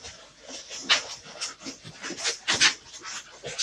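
Latex 260 modelling balloons squeaking and rubbing against each other in the hands: a series of short squeaks as a newly inflated balloon is pushed into the central twist joint.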